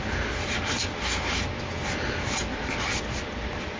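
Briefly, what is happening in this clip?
Magic: The Gathering trading cards being handled and flipped through one by one, sliding against each other, in a run of short, irregular card snaps and rustles.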